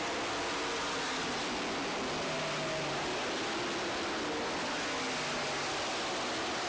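Several dirt-track race trucks running at speed around the oval. The engines make a loud, continuous noise whose pitch rises and falls as the trucks accelerate and pass.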